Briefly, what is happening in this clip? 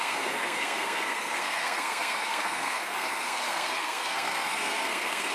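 Diesel-hauled passenger train approaching at speed, growing steadily louder.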